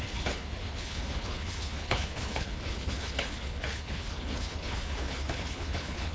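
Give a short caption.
Freight train wagons rolling past close by: a loud, steady low rumble with the wheels clicking and clattering over the rail joints.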